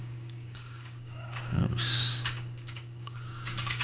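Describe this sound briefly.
Typing on a computer keyboard: quick runs of keystrokes with short pauses between them, over a steady low hum.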